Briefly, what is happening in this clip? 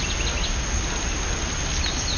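Steady outdoor ambience at the water's edge: a low wind rumble on the microphone and a steady high hiss, with faint scattered chirps.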